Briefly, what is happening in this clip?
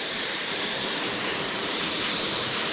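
Airbrush spraying white paint: a steady, high hiss of air.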